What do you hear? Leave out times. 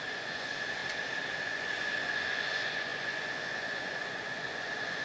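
Mitsubishi F-2 fighters' F110 turbofan engines running at low power on the taxiway.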